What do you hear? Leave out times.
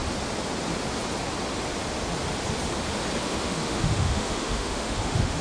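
A steady, even hiss of noise, with some uneven low rumbling and no distinct events.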